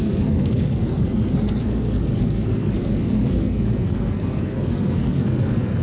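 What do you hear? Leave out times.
Ford Mustang on the move.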